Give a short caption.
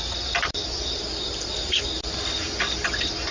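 Steady chirring of insects, with scattered sharp clicks and knocks and a low rumble underneath.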